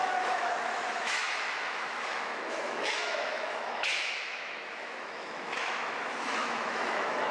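Ice hockey play close by: skates scraping the ice under a steady rink din, broken by sharp cracks of sticks and puck. There are three loud cracks in the first half, the loudest about four seconds in, and softer ones later.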